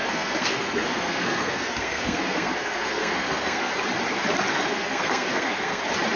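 Steady rush of flowing river water, with a thin steady high tone above it and a faint click about half a second in.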